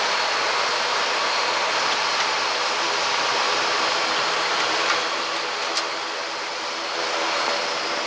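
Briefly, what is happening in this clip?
Cockpit noise of an ATR 72-600 taxiing: the steady drone of its twin Pratt & Whitney PW127M turboprop engines and propellers, a hum of several steady tones over a broad rush. The level dips briefly a few times.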